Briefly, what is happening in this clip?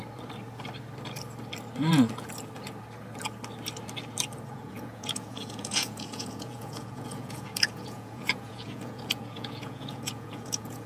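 A person chewing chicken wings with sauce, many small wet mouth clicks over a steady low hum inside a car cabin.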